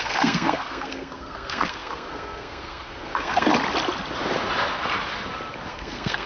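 River water running, with a few short, irregular handling or splashing noises close to the microphone.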